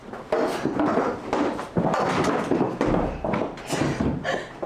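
Loud, irregular banging and clattering: a quick run of hard knocks and slams, like wood and furniture being struck.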